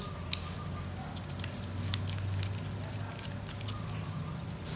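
Small scattered clicks and taps as the metal parts of a partly stripped model two-stroke engine are handled, over a low background rumble that swells about two seconds in.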